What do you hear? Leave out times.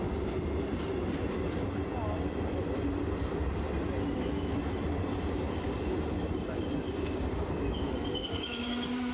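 FS Class E.464 electric locomotive and its coaches passing slowly along the platform, with a loud steady low rumble and hum.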